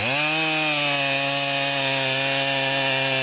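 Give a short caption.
Husqvarna 572 XP two-stroke chainsaw at full throttle cutting through a log, its pitch sagging and recovering again and again as the freshly hand-filed chain loads in the wood.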